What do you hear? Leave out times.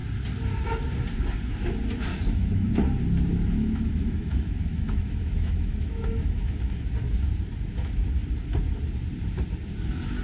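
Road traffic rumbling steadily.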